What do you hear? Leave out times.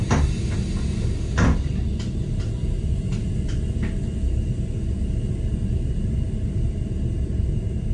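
Cab rumble of an SBB RBDe 560 'Domino' electric multiple unit.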